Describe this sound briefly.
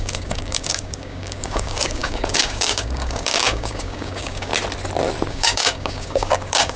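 Brown packing tape being pulled off its roll in a series of short rips and pressed onto a cardboard shoebox.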